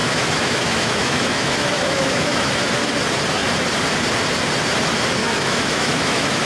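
Small waterfall plunging into a pool: a steady, even rush of falling water.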